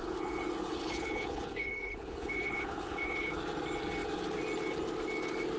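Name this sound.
reversing beeper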